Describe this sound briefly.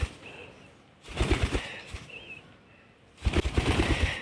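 Alexandrine parakeet beating its wings in three short bursts of rapid flapping, with a few faint short chirps in between.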